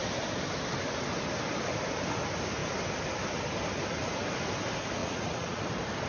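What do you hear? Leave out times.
Zealand Falls, a mountain stream cascading over rock ledges, rushing steadily.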